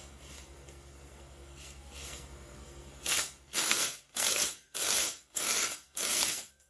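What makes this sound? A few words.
ratchet wrench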